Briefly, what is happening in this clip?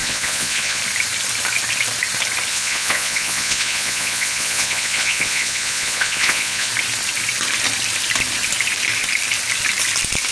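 Eggplant slices frying in hot oil in a pan, a steady sizzle with dense crackling as the oil spits. A few sharp clicks as metal tongs turn the pieces.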